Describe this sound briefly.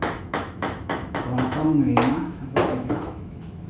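Table tennis rally: the plastic ball clicking off the rubber paddles and bouncing on the table, a rapid run of sharp ticks in quick alternation with short breaks between exchanges.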